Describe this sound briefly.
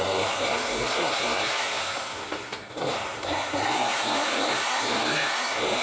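Gasoline two-stroke chainsaw pull-started with five short pulls on the starter cord.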